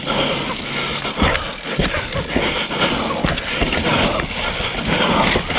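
Mountain bike riding down a rough dirt and stone singletrack: tyre noise over the ground with the bike rattling and clicking over bumps, and two sharper knocks about one and one and a half seconds in.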